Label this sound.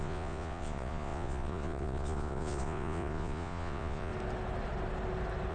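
background noise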